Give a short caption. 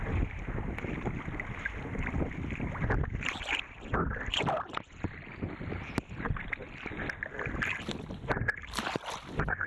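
Wind buffeting the microphone over choppy water splashing and slapping against the bow of an Epic V8 surfski as it is paddled through waves.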